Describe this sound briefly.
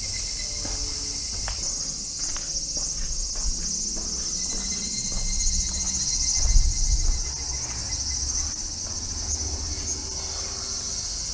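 A steady, high-pitched chorus of insects shrilling, over low rumble and scattered ticks from a handheld camera on the move.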